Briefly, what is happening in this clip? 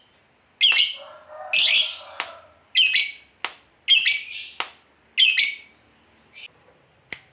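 Fischer's lovebird giving a long 'ngekek' chatter.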